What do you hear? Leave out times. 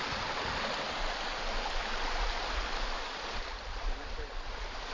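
Rushing water of a rocky mountain river or beck, a loud steady rush, with low gusts of wind buffeting the microphone.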